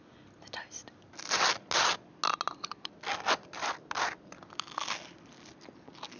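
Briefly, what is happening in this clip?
A knife spreading Vegemite across toast, right up against a clip-on microphone: a series of dry scrapes and crunches.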